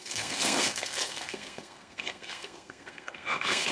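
Thin plastic wrapping crinkling as it is pulled off a vinyl LP and crumpled in the hand. The crinkling comes in two rustling spells, about half a second in and again near the end.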